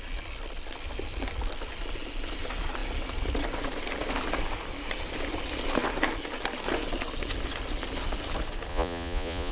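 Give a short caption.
Mountain bike ridden along a dirt forest single track: a steady low rumble of wind on the camera microphone, under tyre noise and frequent clicks and rattles from the bike going over the ground.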